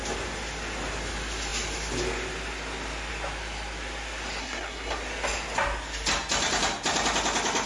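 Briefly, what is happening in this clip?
Compact track loader's diesel engine running while chunks of concrete crack and fall.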